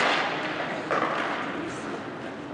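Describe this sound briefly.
Youth ice hockey game: skates scraping on the ice over a steady rink din, with several sharp knocks of sticks and puck.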